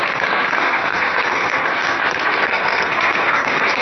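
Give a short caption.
A large audience applauding, dense continuous clapping that holds steady throughout.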